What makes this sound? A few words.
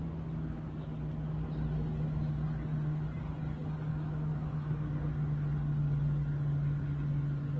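motor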